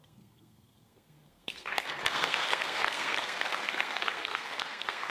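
An audience applauding: after a quiet start, many hands break into clapping all at once about one and a half seconds in and keep going.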